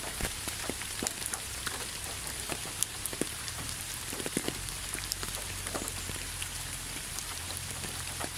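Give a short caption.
Rain falling: a steady hiss with many scattered drip ticks, over a low hum.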